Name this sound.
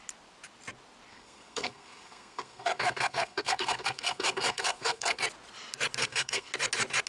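metal file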